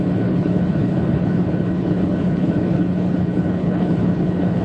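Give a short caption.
Cabin noise of a Boeing 737-700 in flight, heard from a seat over the wing: the steady drone of its CFM56-7 turbofan engines under a rush of airflow.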